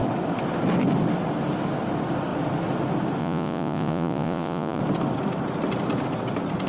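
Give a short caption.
Rain on a moving car, heard from inside the cabin: a steady hiss of rain and wet tyres on the road.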